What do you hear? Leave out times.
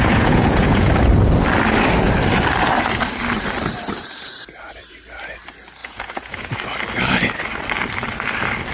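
2022 YT Capra downhill mountain bike ridden fast over dirt and rock: continuous tyre and rattle noise with a steady high hiss.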